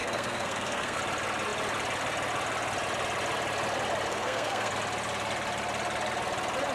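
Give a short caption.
Modified Swaraj 855 tractor's diesel engine running.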